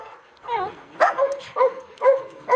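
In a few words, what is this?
dog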